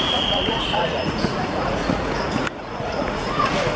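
Referee's whistle blown in one long steady blast that ends about a second in, with players' voices calling on the pitch around it. The sound drops abruptly about two and a half seconds in.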